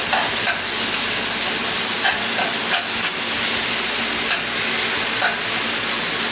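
Chicken, egg and wide rice noodles frying in a hot pan on high heat with a steady sizzle. Short sharp clacks of a utensil against the pan come about once a second as it is stirred.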